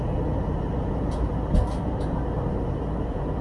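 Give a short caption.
Steady cabin noise of an Airbus A320 airliner in descent, the engine and airflow noise as heard from a window seat over the wing. A few light clicks and short knocks break through it.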